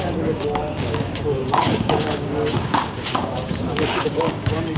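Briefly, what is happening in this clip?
One-wall handball rally: the small rubber ball smacking off the concrete wall and the players' hands in irregular sharp slaps, with sneakers scuffing on the court.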